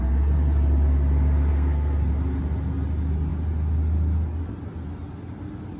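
Tower ladder fire truck's diesel engine pulling away under acceleration, a deep rumble that drops off about four seconds in as the truck turns away, leaving a lower background hum.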